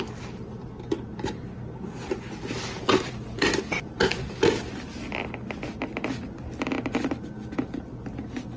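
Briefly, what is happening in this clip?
Irregular sharp clicks, snips and scraping as a leather chukka boot is taken apart by hand: a blade cutting through the sole stitching and the rubber outsole being pried and peeled away.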